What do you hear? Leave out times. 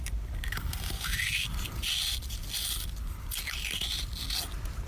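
Stainless-steel melon baller cutting into a raw green radish and twisting round, with crisp, crunchy scraping in several bursts as the scoop carves out a ball of the flesh.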